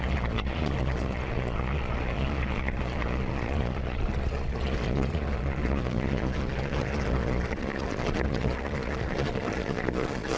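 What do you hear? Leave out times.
Steady rush of wind on the microphone with mountain-bike tyre rumble over a trail, and a few brief knocks.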